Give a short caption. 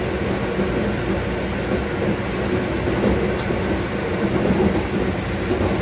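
Inside the cab of an FS E652 electric locomotive running along the line: a steady rumble of wheels on rail with a constant motor hum, and irregular small knocks from the track.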